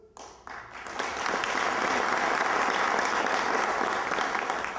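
Audience applauding: many hands clapping in a dense patter that builds within the first second, holds steady, and fades near the end.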